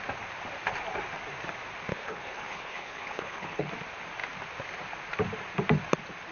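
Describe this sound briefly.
A long, freshly cut bamboo pole hauled through wet undergrowth: scattered knocks and scrapes as it bumps the ground and stalks.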